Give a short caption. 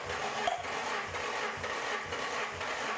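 Nissan SR20DET four-cylinder engine being cranked over by the starter with its spark plugs out and fuel and ignition disabled, so it turns without firing. This is a compression test.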